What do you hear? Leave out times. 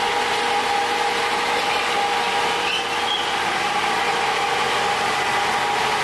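Crane truck's engine running steadily to power the hydraulic crane, with a steady whine over the engine noise.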